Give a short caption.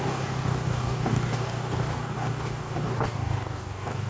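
Small motorcycle engine running as it rides along.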